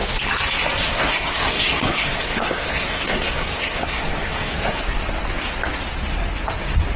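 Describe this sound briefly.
Water running and splashing, with irregular drips and plinks over a steady hiss.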